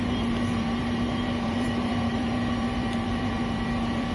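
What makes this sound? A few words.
crane hoist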